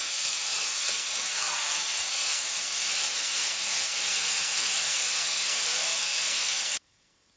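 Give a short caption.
Belt grinder grinding a steel bar pressed against its abrasive belt.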